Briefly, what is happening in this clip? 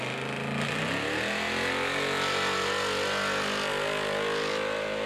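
Early-1970s Chevrolet pickup's gas engine running hard under load as it drags a weighted pulling sled.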